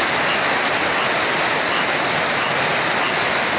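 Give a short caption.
Heavy rain pouring steadily, a dense even hiss.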